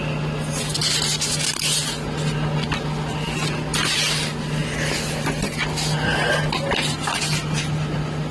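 Paper pages of a printed booklet rustling and being turned by hand, in two brief rustles and then a few sharp crinkles and taps, over a steady low electrical hum.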